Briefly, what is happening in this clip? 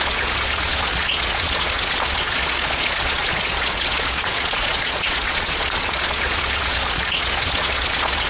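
Steady rain falling on wet paving stones and a shallow puddle: an even hiss with scattered sharper drop taps.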